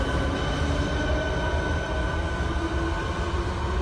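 A České dráhy class 471 CityElefant double-deck electric unit pulls away, its electric traction whine of several thin tones creeping upward in pitch over a steady low rumble of wheels on rail.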